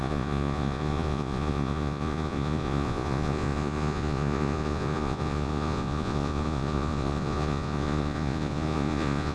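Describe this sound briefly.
Motorcycle engine running at a steady cruising speed, heard from onboard under a constant wind rumble.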